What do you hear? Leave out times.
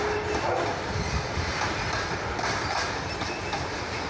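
Freight train wagons rolling past, their wheels clacking over the rail joints in clusters of knocks over a steady rumble.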